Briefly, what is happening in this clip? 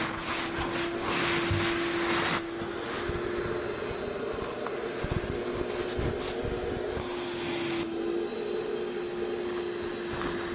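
Vacuum cleaner running steadily, its crevice nozzle dragged along a fabric couch's cushions and seams. The suction hiss changes as the nozzle presses into and lifts from the upholstery, with small scraping sounds.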